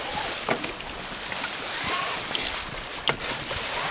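C&C 39 sailboat under way: water rushing along the hull and wind on the microphone as a steady noise, with two sharp knocks, one near the start and one about three seconds in.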